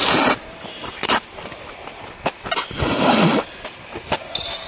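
A person slurping thick whole-wheat udon noodles in three noisy pulls: one at the start, a short one about a second in, and the longest around the middle. Light clicks come in between.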